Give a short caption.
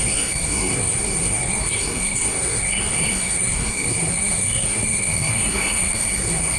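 Steady high-pitched insect trilling.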